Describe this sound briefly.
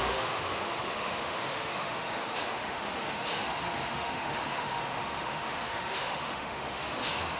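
Fire engine backing up.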